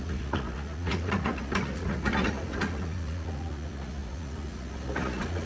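Hyundai 290 excavator's diesel engine running steadily under load as it loads a dump truck, with a scatter of knocks and clatters over the first half and again near the end as rubble drops from the bucket into the steel truck bed.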